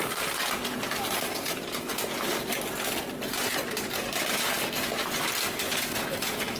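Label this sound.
foil and towel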